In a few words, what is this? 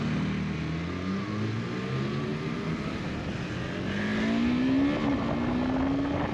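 motorcycle engine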